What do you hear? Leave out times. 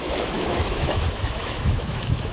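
Small sea waves washing against the boulders of a rock breakwater, with wind buffeting the microphone.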